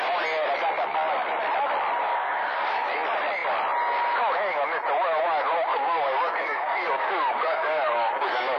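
Several distant radio stations talking over one another through a mobile CB radio's speaker: distorted, warbling voices limited to a narrow radio bandwidth, with a brief steady whistle at a couple of points in the first half.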